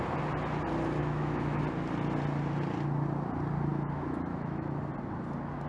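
Road traffic: steady engine hum and tyre noise from vehicles on the street.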